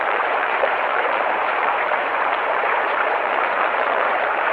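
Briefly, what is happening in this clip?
Shallow stream running steadily over rocks: an even, unbroken rush of water.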